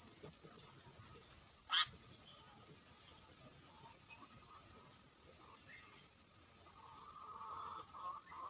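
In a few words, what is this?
insects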